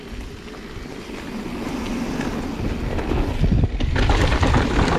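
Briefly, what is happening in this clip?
Wind buffeting an action camera's microphone over the rumble and rattle of a mountain bike rolling down a rocky dirt trail, with frequent knocks as the bike hits rocks and roots.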